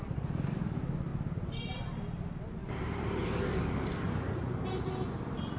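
Busy town street traffic: a steady rumble of engines with short vehicle horn toots about one and a half seconds in and twice more near the end, and people's voices in the background.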